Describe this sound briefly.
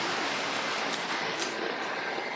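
Metal wire shopping cart rattling as it is pushed across pavement.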